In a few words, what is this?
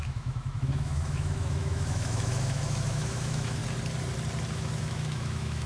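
vehicle engine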